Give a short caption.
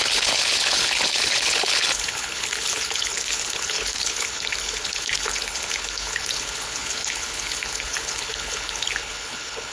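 Battered sweet potato sticks deep-frying in hot oil in a pan.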